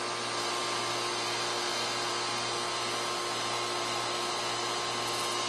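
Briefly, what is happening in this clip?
A steady machine hum with a constant whine over a noisy hiss, never changing.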